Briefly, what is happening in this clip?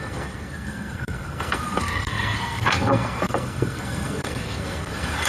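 An emergency-vehicle siren wailing slowly up and down, with light clinks of a glass and bottle.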